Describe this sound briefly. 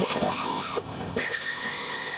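Air-powered wire wheel buzzing against the steel headlight cup of a 1978 VW Bus nose.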